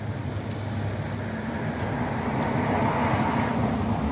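Steady outdoor noise of wind and sea surf washing on rocks, with a low steady hum underneath; the rush swells up around the middle.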